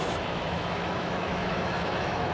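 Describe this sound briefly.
Business-jet turbofan engines heard in a series of cut-together clips. First comes a loud, hissing jet.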